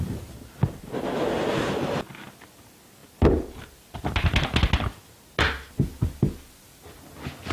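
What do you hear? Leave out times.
Cardboard carton and moulded paper-pulp packaging being handled.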